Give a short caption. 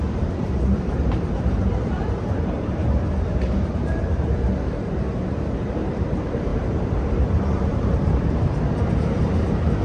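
Busy city-street ambience: steady road traffic with cars passing, and passers-by talking in the background.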